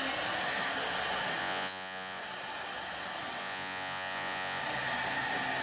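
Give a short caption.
Hair dryer blowing steadily, a loud rush with a faint high whine.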